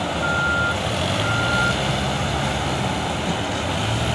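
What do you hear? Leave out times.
Diesel engines of a Case IH Austoft 4000 sugarcane harvester and a tractor running steadily under load, their pitch shifting a little.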